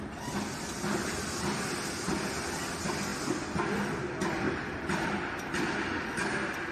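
Automatic hexagonal wire mesh (chicken wire) netting machine running with a loud, steady mechanical clatter and hiss. From about halfway through, sharp clacks repeat roughly every two-thirds of a second.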